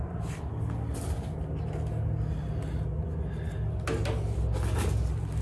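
Handling noise as a corded electric blower and a heater air filter are picked up: a few short knocks and rustles about three and a half and four and a half seconds in, over a steady low rumble. The blower is not running.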